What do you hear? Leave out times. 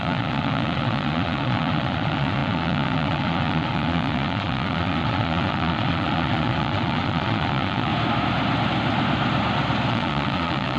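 Massey Ferguson 385 tractor engine running steadily under load, together with the tractor-drawn straw reaper it drives as it cuts wheat stubble into straw.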